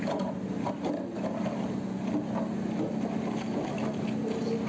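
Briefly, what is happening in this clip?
Kobelco SK200 hydraulic excavator's diesel engine running steadily under working load, with a constant low hum and mechanical noise as the machine handles a bored-pile casing pipe.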